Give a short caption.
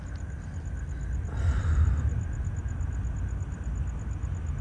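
Outdoor night ambience.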